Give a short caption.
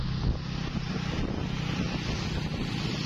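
Vehicle engines running steadily in road traffic, with wind rushing over the microphone.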